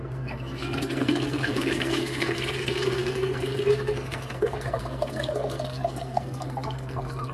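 Water poured from a filter pitcher into a large plastic water bottle, with a sharp click right at the start. The splashing carries a tone that rises steadily in pitch as the bottle fills.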